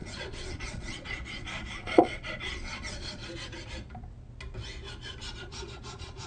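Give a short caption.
Sharpening stones on a Wicked Edge guided sharpener rasping in quick alternating strokes along both sides of a clamped carbon steel Sabatier slicer blade.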